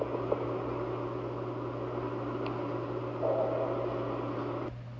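A steady low hum and hiss inside a cave, with a faint howl-like tone joining about three seconds in and fading out after a second or so. This is the unexplained sound presented as a ghostly creature howling inside the cave.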